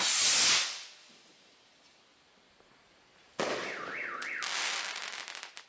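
Dynasty Goliath firework rocket launching with a rushing hiss of about a second, then about three seconds later a sudden loud burst followed by crackling. A tone warbling up and down sounds over the burst.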